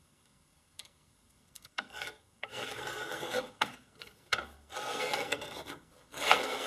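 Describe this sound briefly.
Steel divider points scribing arcs into a painted steel sheet: several raspy scratching strokes.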